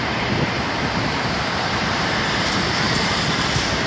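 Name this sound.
road traffic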